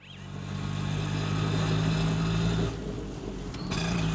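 Auto-rickshaw engine starting to run and fading up to a steady drone, dipping briefly about three seconds in, then picking up again.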